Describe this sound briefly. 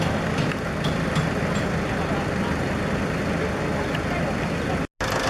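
Busy crowd chatter mixed with tractor engines running at idle.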